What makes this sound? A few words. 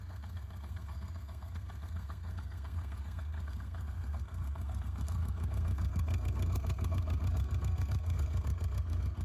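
motorcycle engine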